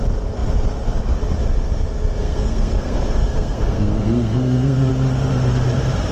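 Motorcycle riding noise from a Suzuki V-Strom on the move: a steady low engine and wind rumble. About three and a half seconds in, a steady pitched engine note holds for about two seconds.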